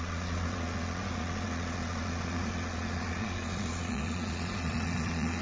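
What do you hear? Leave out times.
Tractor diesel engine running at a steady speed.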